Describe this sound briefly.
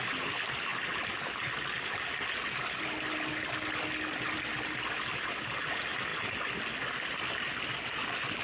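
Steady trickling, running water in a concrete fish-farming tank, with a faint hum coming and going.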